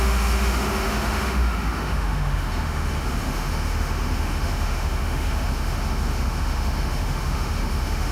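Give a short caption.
Combine harvester running, heard from inside its cab: a loud, steady engine and machinery hum.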